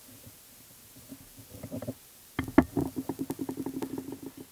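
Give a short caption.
Small stainless-steel pocket adjustable wrench being worked by hand: light taps and scrapes.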